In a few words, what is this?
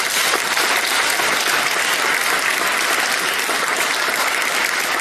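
applause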